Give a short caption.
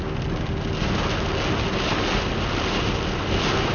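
Heavy wind-driven rain pelting the car in a severe thunderstorm's damaging winds, gusts surging and easing several times, heard from inside the parked car with the wipers running and a steady low hum underneath.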